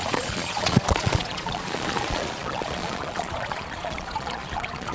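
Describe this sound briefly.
Shallow river water running and splashing around a wading angler as a hooked grayling is played on a fly rod and scooped into a landing net.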